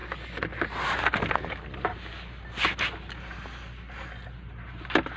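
Plastic dashboard trim and wiring being handled: scattered clicks and knocks, with a louder rustling scrape about half a second in and another about two and a half seconds in, over a steady low hum.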